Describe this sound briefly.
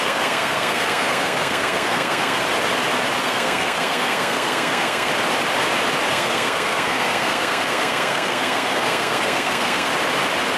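Heavy rain pouring down on garden plants and ground: a steady, even hiss that does not let up.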